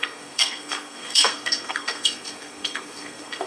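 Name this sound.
spoon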